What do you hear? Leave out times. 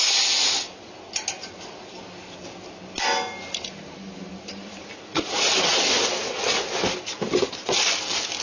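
Workshop handling sounds: metal parts clinking and knocking on a steel bench.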